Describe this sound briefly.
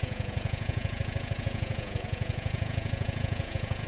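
An engine running steadily at idle, with an even, fast pulsing beat.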